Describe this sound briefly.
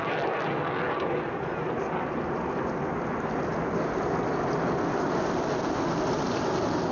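Jet noise from Blue Angels F/A-18 Hornet fighters flying past: a loud, continuous rushing rumble with no clear pitch.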